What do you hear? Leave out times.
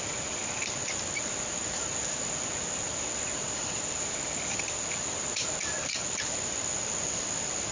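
Scissors snipping through a small piece of paper card.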